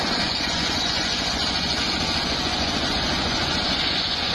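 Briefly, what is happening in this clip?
Large sawmill circular saw bench running steadily, its blade ripping lengthwise through a mahogany plank with a high whine.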